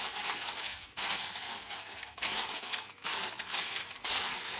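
Sheet of aluminium foil crinkling as hands spread and press it down over a baking pan, in a run of rustling bursts broken by brief pauses.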